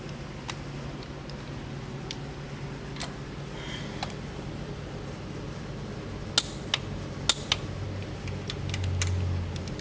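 Click-type torque wrench and ratchet working the exhaust manifold bolts of a Cummins ISX diesel, set to 44 ft-lb: light ticks, then a cluster of four sharp metallic clicks a little past the middle as bolts reach torque. A steady fan hum runs underneath, and a low hum swells for a second or two near the end.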